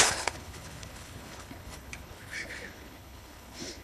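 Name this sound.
footsteps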